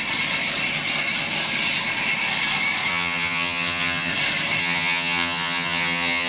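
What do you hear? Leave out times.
Large sawmill band saw running and ripping a long timber beam that is fed along its table. The noise is steady and unbroken, with a high whine over the hiss of the cut.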